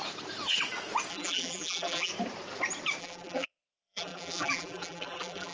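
Pig-tailed macaques squeaking: a run of short, sharp, high-pitched calls, several sliding downward, coming at irregular intervals, with a brief total dropout of sound a little past halfway.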